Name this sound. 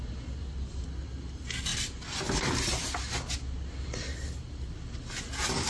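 paper pages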